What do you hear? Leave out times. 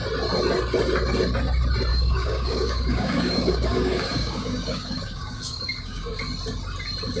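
Truck driving slowly over a rough dirt road, heard from inside the cab: the engine runs with a steady low hum under rushing road noise and cab rattles, with a few sharp knocks.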